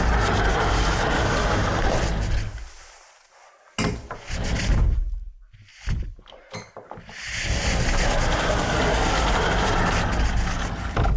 20180225 Sliding door
door, recording